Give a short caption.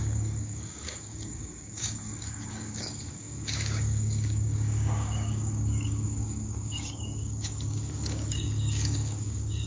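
Steady high-pitched insect drone with a low rumble underneath, and scattered crunching footsteps on dry leaves.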